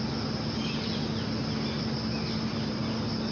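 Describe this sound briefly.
Steady ambient background noise with a constant high whine and a low hum.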